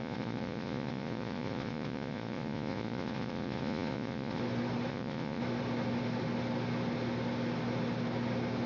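Old Janitrol gas furnace's draft inducer fan running with a steady hum, during the start-up sequence before the burners light.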